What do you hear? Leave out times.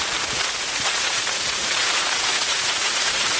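Ice pellets pattering densely and steadily on a tent's fabric, heard from inside the tent.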